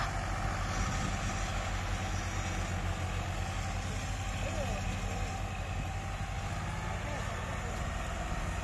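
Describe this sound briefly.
Diesel tractor engines of a New Holland and a John Deere working hard together to haul a heavily loaded sugarcane trolley across a field, a steady heavy rumble throughout.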